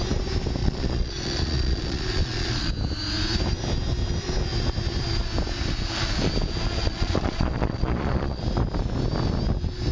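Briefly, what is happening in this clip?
Multirotor drone's electric motors and propellers whirring, heard from the camera on board: a steady high whine that wavers a little in pitch as the throttle changes, over heavy low buffeting from the rotor wash.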